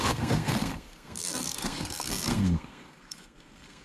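Spinning reel clicking and whirring as line is wound in or taken by a hooked fish, with short grunt-like voice sounds in between.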